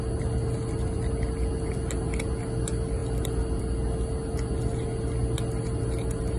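Dilute calico cat crunching dry kibble: a scattering of sharp, irregular crunching clicks over a steady hum.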